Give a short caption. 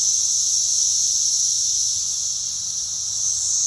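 Massed chorus of Brood X periodical cicadas.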